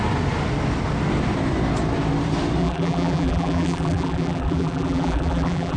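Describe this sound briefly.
Steady low rumble of vehicle engines and road traffic.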